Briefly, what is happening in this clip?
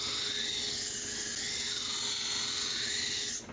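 Electric grinders running and grinding a high-carbon steel railroad spike: a steady motor hum under a loud grinding hiss that sweeps up and down in pitch as the wheel bites the steel. The sound changes abruptly several times between stretches.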